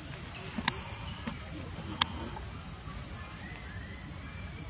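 Steady high-pitched insect chorus buzzing, with two sharp clicks about one and two seconds in.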